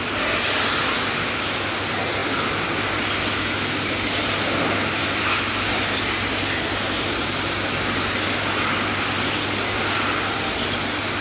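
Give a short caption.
Radio-controlled racing cars running laps on a track: a steady noise with faint high motor whines rising and falling as the cars pass.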